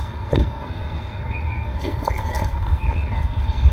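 A single wooden knock as the split log, its four pieces held together by hand, is set down upright on a wooden stump, followed by a quiet outdoor background.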